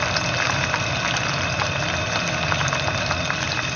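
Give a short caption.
A whole chicken frying in hot oil in a wok: the oil bubbles and sizzles steadily with dense fine crackling, over a faint steady high tone.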